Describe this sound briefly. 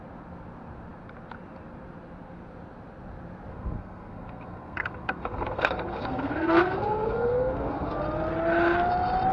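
A low steady hum while stopped.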